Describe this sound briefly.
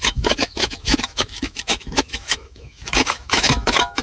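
Digging in stony ground: irregular runs of quick scrapes, crunches and clicks, broken by short pauses.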